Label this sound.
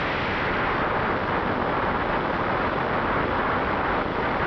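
RC plane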